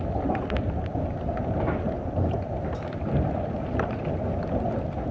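Small hail pellets falling thickly and striking the ground: a steady rush with scattered sharp ticks of single hailstones.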